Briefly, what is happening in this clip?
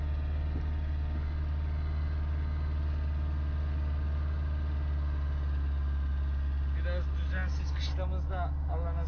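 Car engine heard from inside the cabin while driving on a dirt road.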